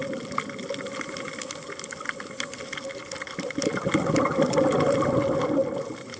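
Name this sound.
scuba bubbles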